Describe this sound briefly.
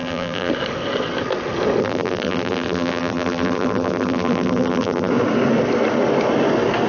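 Model railway train running along the track.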